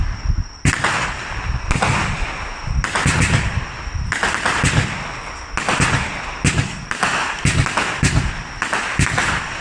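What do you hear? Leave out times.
Hands Fireworks 'Mega Blast' 42-shot consumer cake firing.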